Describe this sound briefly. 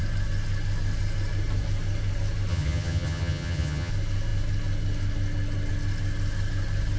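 Water running steadily from a washroom tap into a sink.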